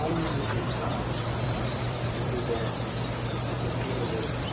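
Summer chorus of cicadas (semishigure): a steady, unbroken high-pitched drone.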